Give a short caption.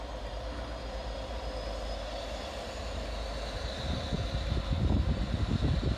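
Freight train passing close by: a locomotive's steady running drone and the rumble of its wheels, with heavy low knocks from wheels over rail joints.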